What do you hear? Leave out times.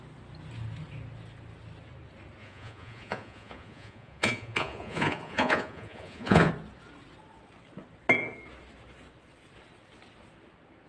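Dishes being washed by hand in a stainless steel sink: ceramic plates and glasses clink and knock against each other and the basin.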